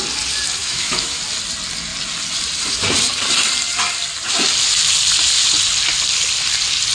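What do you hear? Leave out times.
Masala-coated Indian mackerel sizzling in hot oil on a large flat iron pan.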